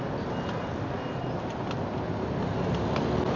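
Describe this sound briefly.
Street traffic.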